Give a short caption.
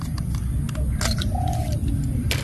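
Small clicks and taps of a screwdriver and plastic as a toy locomotive's underside is unscrewed.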